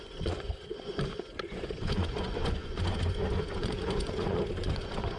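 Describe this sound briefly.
Gravel bike being ridden over loose gravel and dirt: steady tyre noise with rattles and knocks from the bike, and wind on the handlebar-mounted camera's microphone.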